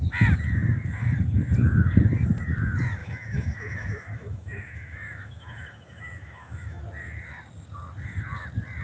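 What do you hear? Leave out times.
Crows cawing over and over, many short calls overlapping.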